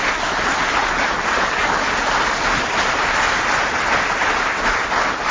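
Audience applauding: a dense, steady patter of many hands clapping that begins to die down near the end.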